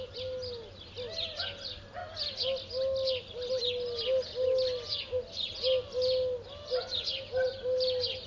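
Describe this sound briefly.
Birds calling.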